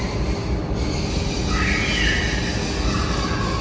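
A few faint, high, thin animal calls, one about halfway through and a lower one near the end, over a steady low rumble of background machinery.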